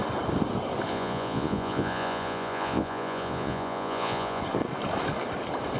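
Wind buffeting the microphone over rushing, splashing water around a sea kayak as it is paddled, with a few sharper splashes as the paddle blades dip in.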